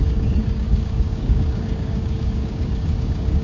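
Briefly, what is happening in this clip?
Steady mechanical hum from the Slauerhoffbrug tail bridge's lifting machinery as its deck swings down, over a low, uneven rumble.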